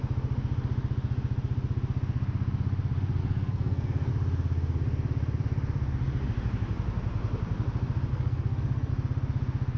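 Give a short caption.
Royal Enfield Meteor 350's single-cylinder engine idling steadily while the bike stands still.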